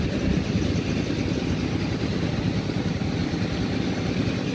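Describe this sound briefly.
Steady rushing of a stream flowing over a shallow rocky bar.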